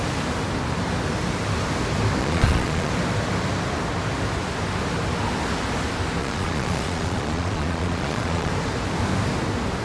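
Steady rushing noise of wind and open sea heard from a ship's deck, with a brief low bump about two and a half seconds in.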